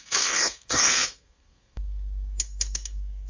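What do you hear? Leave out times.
A blade scrapes old paint off a plastic part.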